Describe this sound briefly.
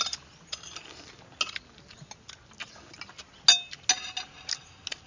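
Metal spoons clinking and tapping against plates during a meal: scattered short clicks.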